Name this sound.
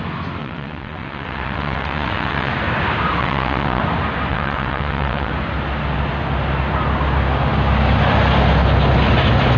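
traffic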